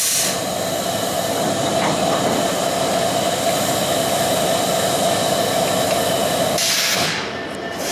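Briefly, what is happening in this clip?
Freight train diesel locomotives running with a steady engine drone, broken by four short bursts of hissing air from the air brakes.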